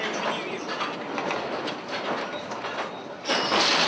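Mine cars running on rails underground, with continuous metal clatter and rumble. A sudden, louder, harsher burst comes near the end.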